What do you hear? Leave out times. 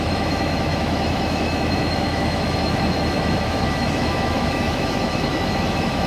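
DFB-class diesel-electric locomotive idling: a steady low engine drone with several held tones.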